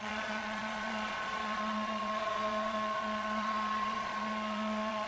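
Ice hockey goal horn, the Victoria Royals' horn, sounding one long steady blast that starts a moment in.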